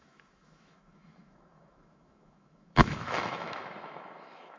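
A single shot from a .45 Colt handgun firing a 200-grain hollow point about three seconds in, sharp and loud, followed by an echo that fades out over about two seconds.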